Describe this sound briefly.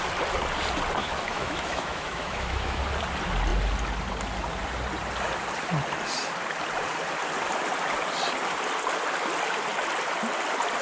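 Steady rushing of a clear mountain stream flowing over rocks.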